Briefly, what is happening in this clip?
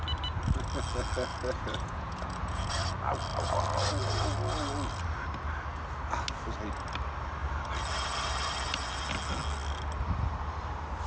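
Steady low rumble of road traffic.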